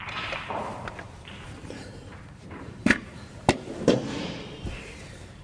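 Snooker balls clicking sharply together three times, about half a second apart, as the balls are set up on the table for the next frame. Soft handling and rustling noise sits around the clicks.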